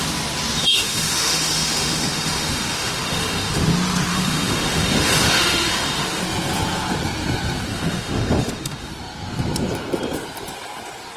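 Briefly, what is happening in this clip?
Road traffic on a town street: motorbike and car engines passing, swelling and fading, heard from a moving bicycle.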